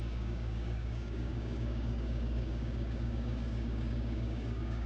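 Air conditioner running inside the small camper, a steady low hum.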